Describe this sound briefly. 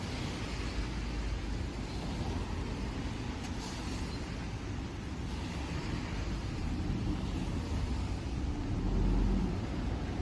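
Road traffic on a wet street in the rain: a steady low engine rumble under tyre hiss from the wet road, which swells several times as vehicles pass. A city bus's engine runs close by at the stop.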